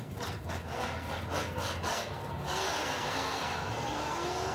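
Drag-racing car engines at the strip: a heavy rumble with crackles, then from about three seconds in an engine note climbing steadily as a car accelerates hard down the track.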